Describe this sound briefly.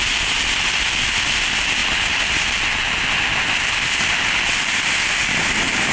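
Four Bengal fire fountains (Pyroland Elfenfeuer Regenbogen Edition) burning together with a steady hiss.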